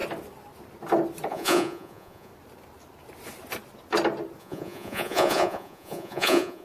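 Steel plow-hitch bracket and rod knocking and clanking against a garden tractor's deck lift bracket as they are fitted by hand: about seven irregular sharp metal clanks.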